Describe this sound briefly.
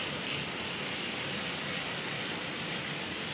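Heavy rain falling, with runoff pouring off a roof edge and splashing onto tiled paving, a steady, even hiss.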